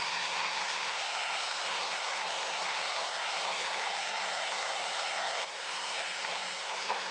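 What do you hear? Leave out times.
Light pro stock pulling tractor's turbocharged diesel engine running flat out under load during a pull, loud and steady with a high whine over it and a wavering engine note.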